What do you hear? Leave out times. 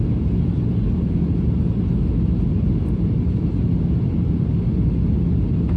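Steady low cabin noise of an airliner in descending flight, heard inside the passenger cabin: the drone of engines and rushing air, with a faint steady hum running under it.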